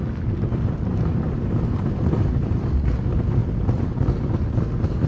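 Steady wind rumble buffeting the microphone, with faint footsteps on icy ground now and then.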